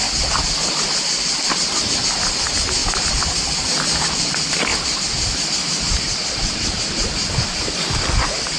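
A steady, high-pitched chorus of insects buzzing without a break, with a few light clicks here and there.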